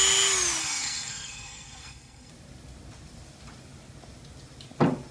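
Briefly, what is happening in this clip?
Dremel rotary tool with a cutting wheel grinding a notch into a motor shaft, a steady high screech.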